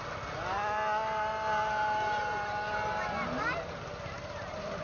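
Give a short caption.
A carnival airplane swing ride running with a steady, rattling motor rumble.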